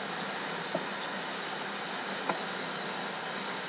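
Steady background hiss with two faint light taps, about a second in and again midway, from a spoon turning pasta and tuna in an enamel baking dish.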